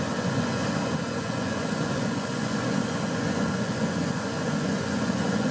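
US Jetter 18 gpm high-pressure sewer jetter running steadily: engine drone under a loud hiss of water jetting from a Warthog root-cutter nozzle as it cuts roots in a drain pipe.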